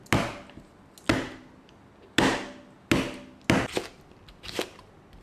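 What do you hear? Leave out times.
Santoku knife chopping cucumbers on a cutting board.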